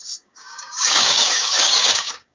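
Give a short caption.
Axial AX24 micro crawler's Micro Komodo brushless motor and gears whining in short throttle bursts, rising and falling in pitch.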